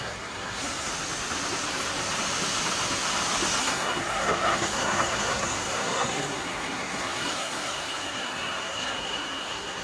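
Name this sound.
steam locomotive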